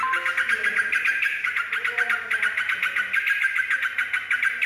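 Yellow-vented bulbul chirping in a fast, even run of short notes, with wing flutters.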